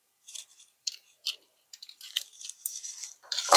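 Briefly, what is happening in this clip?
Small kitchen items being handled on a countertop.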